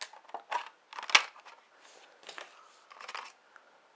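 Clear plastic clamshell packaging being pried open and handled: a run of plastic clicks and crackles, the loudest a sharp snap about one and a half seconds in.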